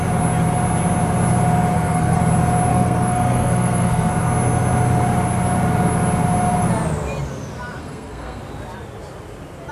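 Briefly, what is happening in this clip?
Vaporetto (Venetian water bus) engine running steadily at cruising speed, heard from inside the passenger cabin as a loud, even drone with a steady whine.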